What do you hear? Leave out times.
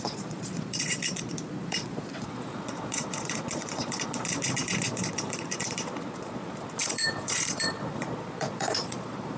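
Brass case and works of an antique Eugène Farcot conical pendulum clock being handled: scattered light clicks.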